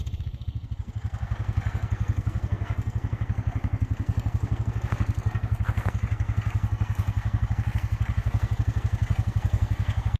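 Honda Rancher 420 ATV's single-cylinder engine settling to idle about half a second in, then idling with a rapid, even chug. The sound cuts off suddenly near the end.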